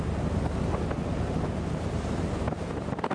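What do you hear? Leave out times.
Strong wind buffeting the microphone in a steady low rumble, with a few short pops, over the wash of choppy sea.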